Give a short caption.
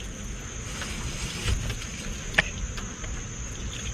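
Steady, high-pitched insect buzz.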